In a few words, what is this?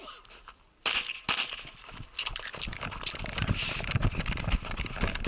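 pistol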